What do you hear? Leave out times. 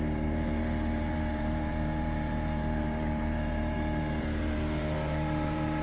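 Speedboat engine running steadily at speed.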